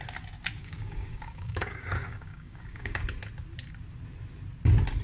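Thick smoothie pouring from a glass jug into a plastic tumbler, with irregular small clicks, ticks and splatters. A single loud knock about four and a half seconds in as the glass jug is set down on the table.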